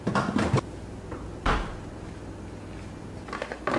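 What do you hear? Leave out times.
Kitchen handling sounds: a refrigerator door is handled and shut with a thud, and a plastic container is set down with a few clicks.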